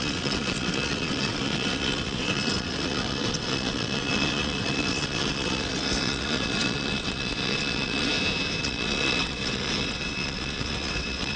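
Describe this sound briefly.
Airliner engines heard from inside the cabin during a ground roll on the runway.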